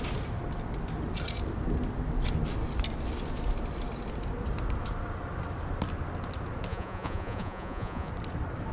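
Wood fire burning briskly, a steady low rush of flame with scattered crackles and pops; a sharp pop a little past halfway and a louder one near the end.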